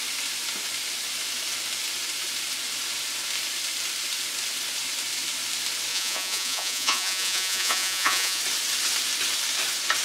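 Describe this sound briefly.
Vegetables sizzling over medium heat in a nonstick frying pan.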